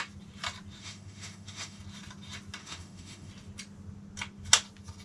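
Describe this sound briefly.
Hands working a sticker onto a motorcycle windshield: scattered light clicks, taps and rustles.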